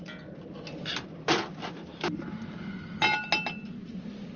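Steel frying pan being handled and set down on a metal mesh camp table: a string of sharp metallic clanks and clinks. A quick cluster near the end rings briefly.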